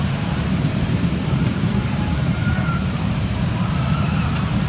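Steady low rumble and hiss of wind buffeting a phone microphone outdoors, with faint high tones drifting through now and then.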